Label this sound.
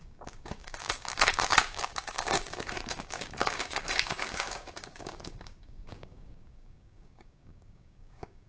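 card pack wrapper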